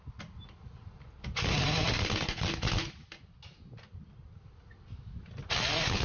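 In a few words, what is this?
impact wrench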